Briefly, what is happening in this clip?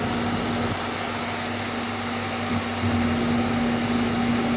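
Goodman air-conditioning condenser unit running: a steady electrical hum under the even rush of its top-mounted fan blowing air out through the coil.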